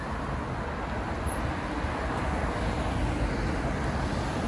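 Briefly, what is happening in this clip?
Road traffic on a multi-lane city avenue: car engines and tyre noise from vehicles driving past.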